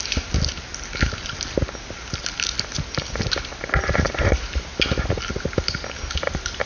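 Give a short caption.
Husky-type dog eating from a stainless steel bowl: irregular licking, chewing and clicking of teeth and tongue against the metal.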